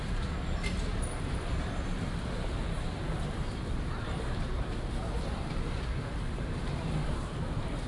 Chungli station, Taoyuan County - Walk into the station
Walk into the station, Station hall, Station Message Broadcast
7 February 2017, 17:27